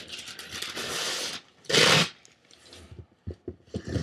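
Paper and packing tape being handled on top of a cardboard shipping box: rustling and crinkling, a short loud tearing sound about two seconds in, then light scratches and taps of fingers on the cardboard.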